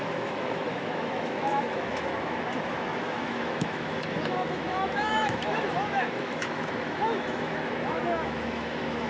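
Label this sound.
shouting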